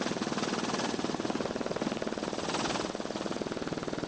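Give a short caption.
Helicopter turbine and rotor noise heard from aboard the aircraft, a steady running sound that holds an even level throughout, with a faint high whine on top.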